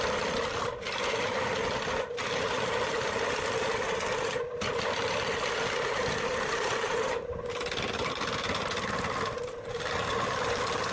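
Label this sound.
wood lathe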